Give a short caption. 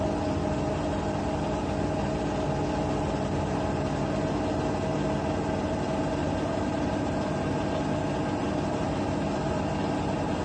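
Bosch Serie 6 WAT28490NL front-loading washing machine in its spin-only cycle, the drum spinning at speed with a steady motor hum and whir.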